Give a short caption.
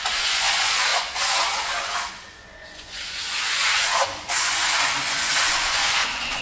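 Experimental live sound performance.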